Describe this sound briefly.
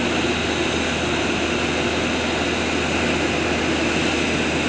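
Airbus A320neo jet engines running steadily, a constant rushing noise with a high whine over it.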